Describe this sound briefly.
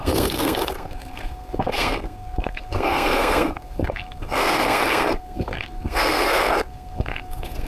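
Ice frozen in a plastic water bottle being scraped and bitten close to the microphone: a run of small crackling clicks.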